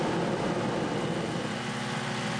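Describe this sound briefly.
Small airship's pusher-propeller engine running loudly, with rushing noise that rises and falls.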